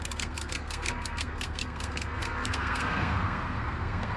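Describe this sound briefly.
Truck engine idling steadily.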